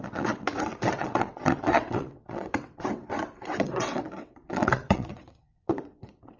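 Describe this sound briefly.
Scissors cutting into a crinkly plastic doll package, the plastic crackling and rustling as it is handled, with a few knocks against the table and two short pauses.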